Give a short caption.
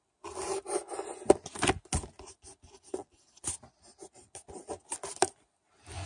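Handwriting on paper.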